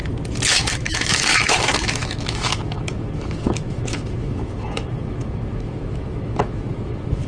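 Foil wrapper of a Panini XR football card pack being torn open, with two loud rips about half a second to two seconds in. A few faint clicks follow as the cards are handled, and the foil crinkles again near the end.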